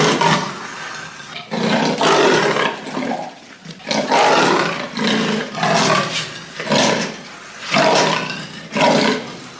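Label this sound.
big cat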